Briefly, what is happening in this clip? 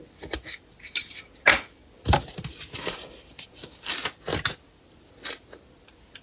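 Sticker backing being peeled and small plastic toy beehive parts handled on a desk: light rustles and scattered small clicks.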